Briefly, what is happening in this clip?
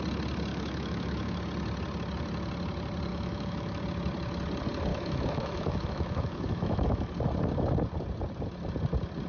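Caterpillar diesel engine of a Peterbilt 330 dump truck idling steadily, heard close up from the open engine bay.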